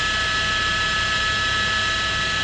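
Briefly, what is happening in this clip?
Helicopter in flight, heard from inside the cabin: a steady low drone of engine and rotor with a constant high whine over it.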